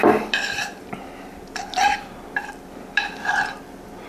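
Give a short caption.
Noodles being slurped and chewed.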